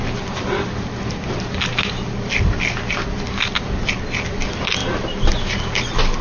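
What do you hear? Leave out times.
Prairie dog gnawing a graham cracker: many short, crisp crunches and nibbles at an irregular pace, a few louder than the rest.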